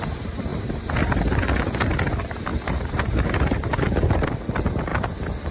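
Wind buffeting the microphone of a fast-moving camera: a loud, low rumble with many irregular clicks and knocks.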